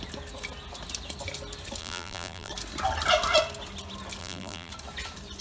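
A flock of Pekin ducklings peeping in a metal basin, with many faint clicks throughout and one louder burst of fowl calls about three seconds in.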